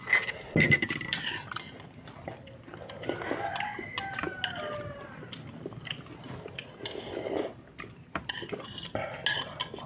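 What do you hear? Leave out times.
Mealtime clatter of dishes and cutlery.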